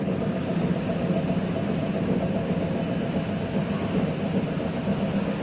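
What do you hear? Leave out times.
Drive-shaft balancing machine spinning a drive shaft at about 300 rpm during a measurement run: a steady mechanical hum.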